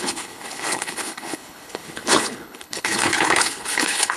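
Soft rustling of handled packaging, then from about three seconds in the dense, irregular crackling crinkle of a brown kraft-paper parts bag being picked up and handled.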